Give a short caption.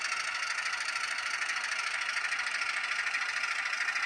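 Dapol N gauge Class 27 model locomotive's DCC sound decoder playing a Class 27 diesel engine sound file through its small onboard speaker, which leaves the sound thin with little bass.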